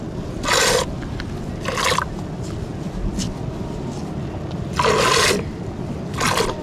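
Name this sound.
scraping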